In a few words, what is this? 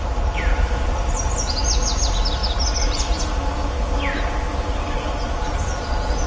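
birds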